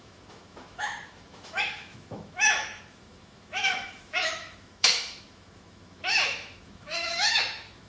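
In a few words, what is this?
parakeet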